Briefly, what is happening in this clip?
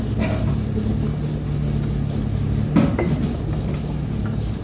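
A meal being eaten: bowls, spoons and chopsticks clink and scrape a few times in short pairs over a steady low hum.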